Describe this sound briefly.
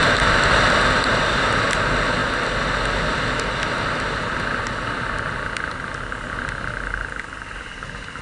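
Wind rushing over a helmet camera's microphone and tyre noise from a Yamaha WR125X motorcycle with its 125 cc single-cylinder engine, riding on a wet road.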